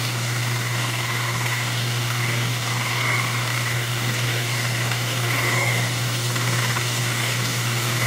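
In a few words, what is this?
frog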